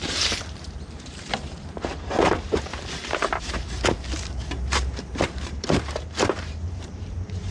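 Homemade lever grass chopper with a machete blade chopping through bunches of grass: a dozen or so sharp, irregular chops, roughly one to two a second.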